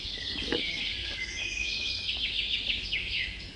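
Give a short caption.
Songbirds singing in forest.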